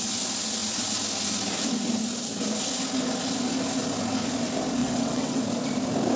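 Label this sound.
water tap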